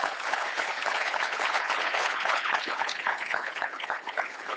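Audience applauding, many hands clapping at once, thinning out near the end so that separate claps stand out.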